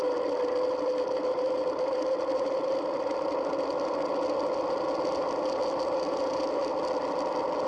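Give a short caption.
Yamaha Midnight Star 1900's V-twin engine running steadily at cruising speed with wind noise, heard through a bike-mounted camera: a steady drone whose pitch drifts slightly up and down.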